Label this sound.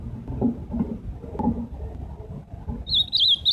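ultramarine grosbeak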